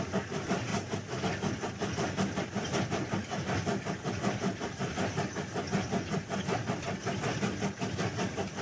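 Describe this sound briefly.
Engine of a CCPG500 rail track-laying machine running steadily with a fast, even throb as it works along the new track.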